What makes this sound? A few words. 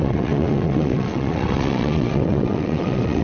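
aircraft engine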